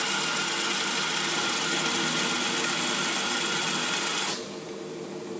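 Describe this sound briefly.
Automatic roll slitter running, its rotating circular blade slicing through a vinyl tape roll with a steady hiss over a constant motor hum.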